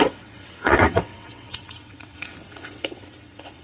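A few small clicks and knocks of plastic model parts and hobby tools being handled on a workbench, the loudest about a second in, then fainter ticks, over a faint steady hum.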